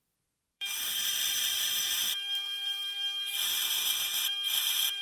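Bench grinder running with a steady whine as a small steel shaft key, held in locking pliers, is ground down on the wheel to thin it. The grinding hiss cuts in about a second in and comes in three passes, the last one short.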